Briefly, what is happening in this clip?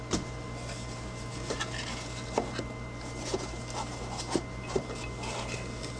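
Gloved hands handling a black cardboard watch box: scattered light taps, knocks and rubs as the box is opened.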